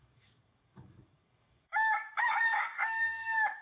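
Rooster crowing once, a cock-a-doodle-doo of about two seconds starting halfway in, with a few faint knocks before it.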